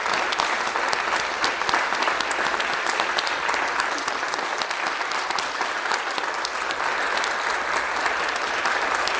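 A church congregation applauding steadily, many hands clapping together, with no break.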